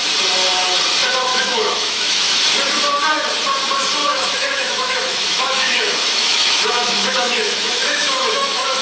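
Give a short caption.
Indistinct talking under a loud, steady hiss, heard as footage played back through a loudspeaker.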